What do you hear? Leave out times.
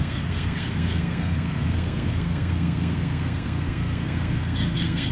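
Ride-on miniature railway locomotive in diesel outline running steadily with a low engine hum as it approaches hauling its passenger coaches.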